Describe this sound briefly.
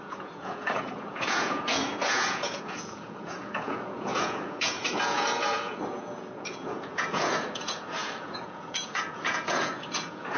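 Mechanical power press punching disc blanks out of steel plate.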